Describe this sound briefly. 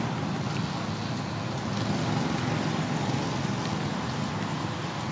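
A steady low rumble that slowly fades.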